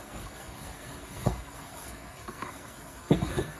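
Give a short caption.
Wooden rolling pin rolling dough thin on a floured countertop, with three soft knocks.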